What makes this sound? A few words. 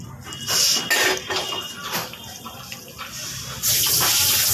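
boiling curry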